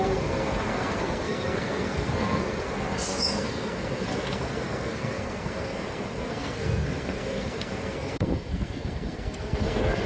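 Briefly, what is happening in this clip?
Outdoor city ambience: a steady noisy rumble.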